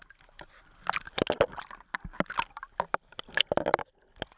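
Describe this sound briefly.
Choppy sea water sloshing and splashing against a camera held at the surface, in irregular bursts as waves wash over it and it dips under and comes back up, with gurgling while submerged.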